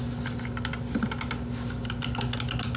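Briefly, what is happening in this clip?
Runs of quick, irregular light clicks, like typing on a computer keyboard, over a steady low electrical hum.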